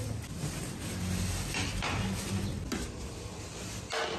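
Metal spatula and spoon scraping and clinking against a large aluminium pot of biryani as it is stirred and served out, with four sharp clinks spread through.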